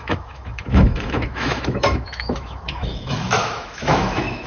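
A door being unlocked with a key and pushed open: a thump about a second in, then a sharp click and smaller clicks, followed by footsteps scuffing over the threshold.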